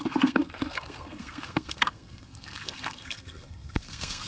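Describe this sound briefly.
Shallow muddy water sloshing and splashing as a person wades and works through it with hands and a woven basket, in uneven bursts over a steady low rumble.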